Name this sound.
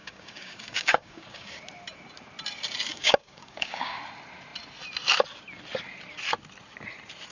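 chopping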